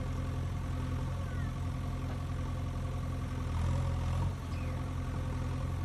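Engine idling steadily with an even, low hum that holds at one pitch and level.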